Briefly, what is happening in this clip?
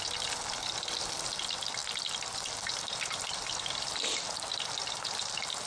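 Hot oil in a steel pan sizzling and crackling around onion pieces frying over a charcoal fire.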